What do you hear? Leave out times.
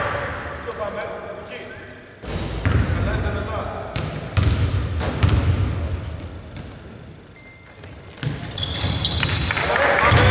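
Live basketball play on a hardwood court.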